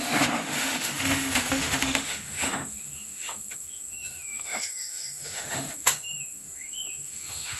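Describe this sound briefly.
Birds chirping in short scattered calls over a steady background hum.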